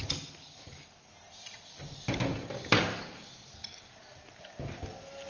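Tableware clatter while eating: a metal spoon knocking and scraping on a ceramic plate of rice, with a few sharp knocks, the loudest two about two and a half seconds in.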